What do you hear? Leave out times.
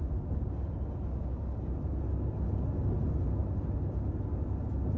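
Car driving at highway speed: a steady low rumble of tyre and engine noise.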